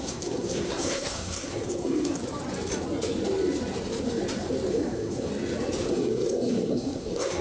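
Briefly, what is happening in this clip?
Fancy pigeons cooing, low coos running on with little break.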